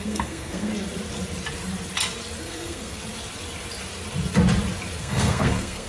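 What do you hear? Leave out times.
Chopped tomatoes in sauce sizzling and simmering in a frying pan, with scattered clicks and a few louder knocks and clatters.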